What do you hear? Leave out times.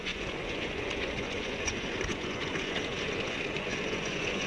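Model railway wagon rolling along the track, heard from a camera riding in it: a steady rushing rumble of wheels on rails with scattered sharp clicks, slowly growing louder.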